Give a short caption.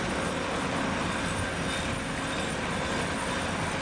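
Hydraulic crawler excavator running under load as it digs and loads soil into a dump truck. The diesel engine and hydraulics keep a steady, loud drone with a high whine held throughout.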